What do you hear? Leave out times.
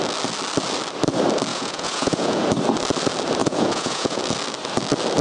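Future Aurora fireworks cake firing shot after shot in rapid succession.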